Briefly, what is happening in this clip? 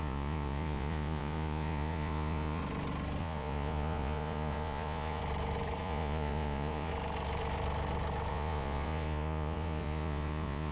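A 2014 Terramite T9 backhoe loader's diesel engine idling steadily.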